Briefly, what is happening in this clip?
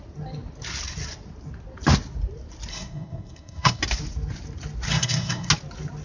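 Split firewood pieces clacking against each other as they are stacked one at a time inside a tractor tire.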